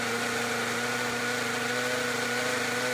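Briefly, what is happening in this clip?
O.S. 46 FX-H two-stroke glow (nitro) engine of an X-Cell 40 RC helicopter, rotor head off, running on the ground after years of storage.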